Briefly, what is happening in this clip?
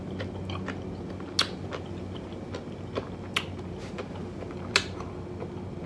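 Close-up chewing of crunchy raw vegetables such as celery and cucumber.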